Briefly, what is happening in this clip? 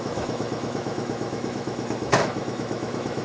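Steady hum of running workshop machinery.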